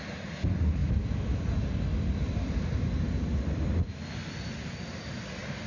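Jet dragster's turbojet engine running loudly with a steady high whine, its afterburner lit and throwing flame. The sound briefly drops out just after the start, and the level steps down about three and a half seconds in.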